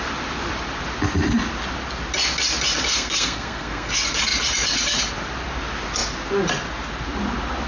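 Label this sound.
painting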